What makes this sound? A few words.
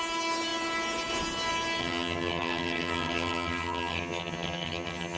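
train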